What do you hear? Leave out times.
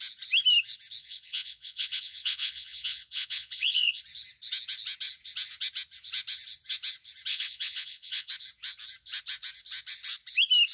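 Sooty-headed bulbuls (bông lau) calling.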